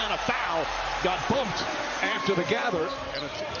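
Basketball broadcast audio: a ball being dribbled on the court in short repeated bounces, with a commentator's voice underneath.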